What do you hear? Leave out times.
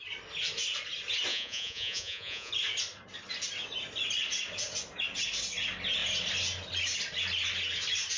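A large flock of budgerigars chattering and chirping without pause, with wings flapping as birds fly between perches.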